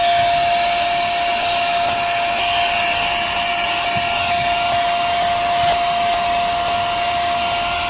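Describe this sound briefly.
Brigii M1 handheld mini vacuum cleaner running steadily, its small motor giving a constant whine over a rush of air as it sucks dirt off car carpet and a rubber floor mat.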